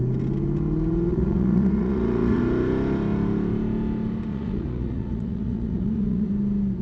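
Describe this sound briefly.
V8 Aston Martin Vantage engine heard from inside the cabin, revs rising and falling as it is driven on track.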